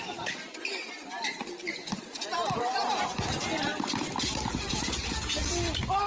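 Spectators' voices talking in the background of a basketball game on an outdoor concrete court, with short knocks and thuds of play (ball bounces and players' footsteps) coming thick and fast in the second half.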